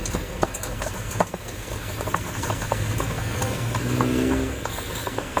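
Screwdriver driving in the centre screw of a washing machine's pulsator, with scattered light clicks, over a steady low hum.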